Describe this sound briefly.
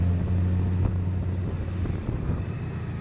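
Honda Gold Wing's flat-six engine running steadily at road speed, with wind rushing over the bike-mounted camera's microphone.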